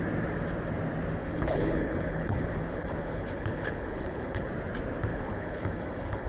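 A basketball bouncing on an asphalt court: a knock about one and a half seconds in, then one hard bounce, then a run of bounces that get softer and closer together as the ball rolls to a stop.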